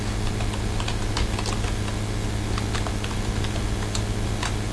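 Computer keyboard being typed on: faint, irregular key clicks over a steady low hum.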